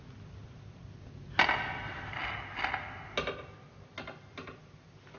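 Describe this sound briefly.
Knocks and clunks as the heavy lid of a tomb is worked open.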